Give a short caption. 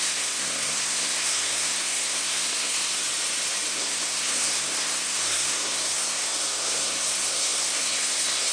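CNC laser cutter cutting 20 mm brass plate: a steady hiss of the assist-gas jet blowing through the cut at the nozzle.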